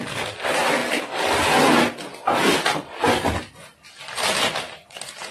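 Packaging handled while a laptop in a plastic wrap is lifted out of its cardboard box: rustling and scraping for about two seconds, then a few short rustles and scrapes.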